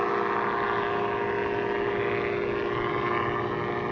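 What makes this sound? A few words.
gyroplane engine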